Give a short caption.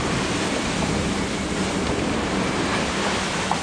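Steady rush of wind and sea water breaking along the hull of a 63-foot Sparkman & Stephens sailing yacht, heeled over and driving through rough Atlantic waves under sail.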